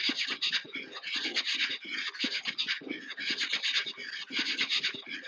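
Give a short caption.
Footsteps crunching on a loose path surface: a continuous, dense, irregular scratching crunch.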